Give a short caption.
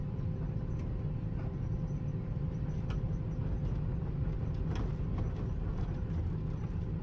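John Deere 200LC (Hitachi EX200) excavator's diesel engine running steadily as the machine travels on its tracks, a constant low drone with a few faint clicks.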